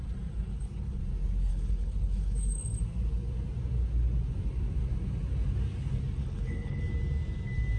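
Low, steady road and engine rumble heard from inside a moving car's cabin. A faint, thin high tone comes in near the end.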